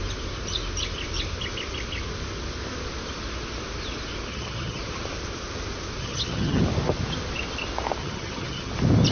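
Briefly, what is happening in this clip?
Birds chirping and trilling now and then, short runs of quick notes, over a steady outdoor hiss of insects and breeze.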